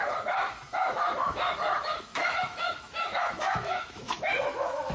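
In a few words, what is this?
dog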